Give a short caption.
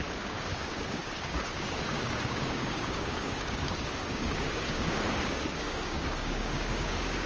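Water splashing and rushing around an off-road vehicle's tyre as it fords a shallow, rocky creek.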